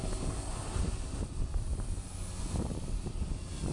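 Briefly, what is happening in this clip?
Small electric radio-controlled helicopter (4F200) lifting off and climbing, its motor and rotor whine shifting in pitch with the throttle, under heavy wind buffeting the microphone.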